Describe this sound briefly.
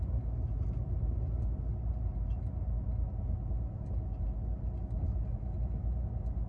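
Semi-truck engine and road noise heard from inside the cab while driving.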